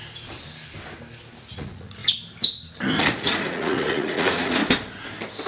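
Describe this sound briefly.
Plastic toy guns being handled: a string of sharp clicks and knocks.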